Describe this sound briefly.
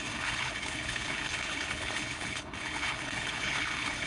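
Stick (MMA) welding arc crackling steadily as a 2.5 mm electrode at 85 A from a Weldinger EW 140 Mini inverter lays a bead on steel plate.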